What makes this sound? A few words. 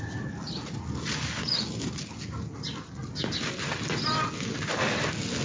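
dirt crumbling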